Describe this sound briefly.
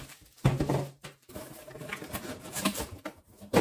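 Unboxing handling noise: plastic wrapping crinkling and rustling, cardboard scraping and light knocks as plastic vacuum-cleaner parts are lifted out of a box and set down on a table, in irregular bursts with short pauses.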